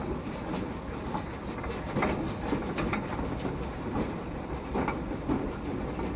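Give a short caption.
A 2 ft narrow gauge wood-fired steam train running along the line, its wheels clicking over the rail joints.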